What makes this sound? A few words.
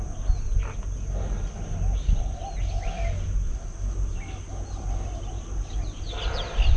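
birds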